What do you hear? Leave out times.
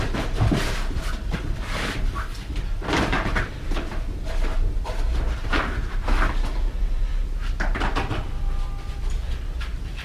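Bicycle repair handling noises as a rear wheel is taken off for a flat inner tube: scattered clicks, knocks and rattles of metal parts and tools.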